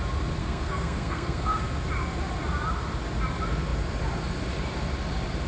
Gongliao Station, 貢寮區貢寮里 New Taipei City - In the station platform
In the station platform
Rode NT4+Zoom H4n